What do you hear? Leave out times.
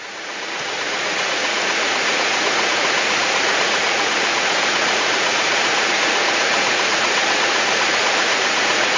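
Light aircraft's cabin noise in flight, the engine, propeller and rushing air blending into a steady, even roar with a faint steady whine in it, on final approach.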